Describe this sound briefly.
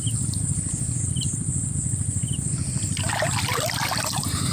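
Water splashing and dripping as a nylon gill net with fish caught in it is hauled hand over hand out of a river.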